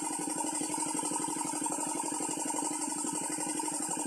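Small engine-driven water pump, the kind used to drain a village pond, running steadily with a rapid, even beat.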